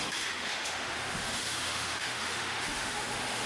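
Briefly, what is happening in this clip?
Ice hockey game in a rink: a steady hum and hiss of the arena and skates on ice, broken by about five sharp knocks of hockey sticks and puck.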